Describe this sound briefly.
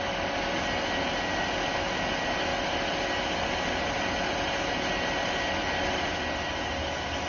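Steady idling hum with a high whine from a standing train.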